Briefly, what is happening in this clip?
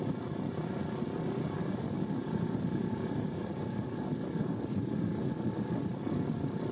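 Apollo 125cc pit bike's single-cylinder four-stroke engine running under way, heard close from the rear of the bike.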